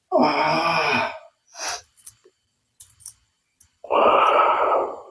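A man's heavy, breathy exhales, three of them, each about a second long.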